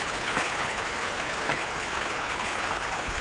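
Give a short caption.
Steady rain falling on leaves and ground: an even hiss.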